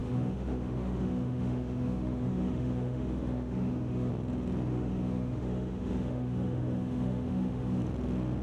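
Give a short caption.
Douglas DC-4's Pratt & Whitney R-2000 Twin Wasp radial piston engines running at climb power just after takeoff, heard from inside the cabin as a steady, deep drone.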